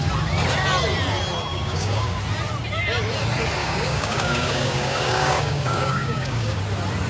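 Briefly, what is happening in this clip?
A field of demolition-derby cars running together with their engines revving, under a crowd of spectators shouting and cheering.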